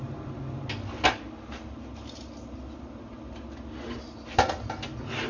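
Two sharp metal clanks from working a steel barrel smoker, one about a second in and another about four and a half seconds in, with softer handling noises between, over a steady low hum.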